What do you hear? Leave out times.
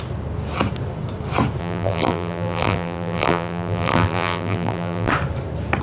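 Knife slicing a tomato into rounds on a plastic cutting board.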